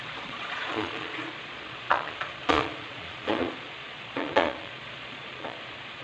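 Chopped meat sizzling in a frying pan, with a handful of sharp clanks of pan and utensil between about one and a half and four and a half seconds in as the pan is stirred and lifted off the burner and set back, the loudest a little before the middle.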